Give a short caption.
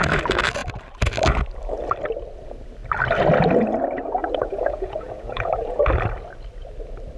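Muffled water sloshing and gurgling heard through a camera held underwater in shallow sea, with scattered sharp clicks and knocks.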